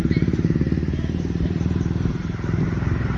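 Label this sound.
vehicle engine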